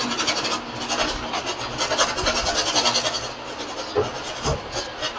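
Paintbrush bristles scratching and dabbing on a stretched canvas in quick, repeated short strokes; faint.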